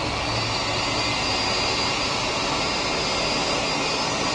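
Boeing 757-200's jet engines running on the ground, a steady whine over a broad even noise.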